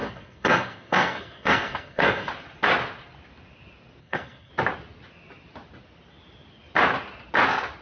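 Sharp blows struck on bamboo poles, about two a second: a run of six, a pause, a pair, then more near the end, each with a short ringing decay.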